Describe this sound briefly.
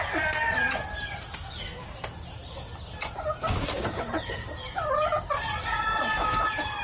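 Chickens clucking with repeated calls, and a rooster crowing among them.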